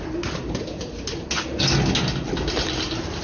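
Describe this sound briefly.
Many domestic pigeons cooing together in a loft, a steady low chorus of overlapping coos with a few single coos standing out.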